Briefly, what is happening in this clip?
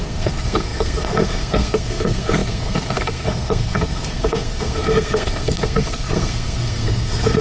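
A Shiba Inu puppy gnawing and licking at a gap between wooden deck boards: faint, irregular small clicks and scrapes of teeth and tongue on wood.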